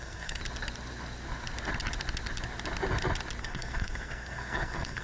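Cyclocross bike rolling over a paved path and grass: irregular clicks and crackle from the tyres and rattling bike parts over a low steady rumble.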